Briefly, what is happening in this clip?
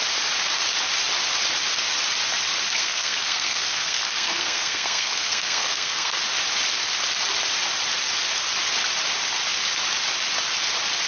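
Steady heavy rain on a tin roof.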